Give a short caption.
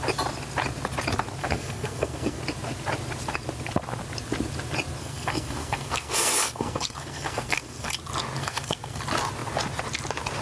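Close-miked eating sounds: steady chewing and biting of a fried dumpling and black-bean-sauce noodles, with chopsticks scraping a plastic bowl.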